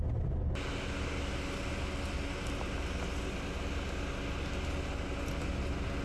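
Vehicle engine running: a loud low rumble that drops abruptly about a second in to a quieter, steady hum.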